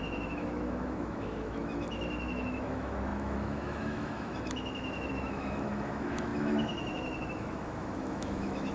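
White-throated kingfisher calling: a fast rattling trill of rapid high notes, repeated about every two seconds. Steady traffic noise runs underneath.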